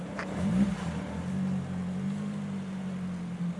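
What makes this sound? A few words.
car engine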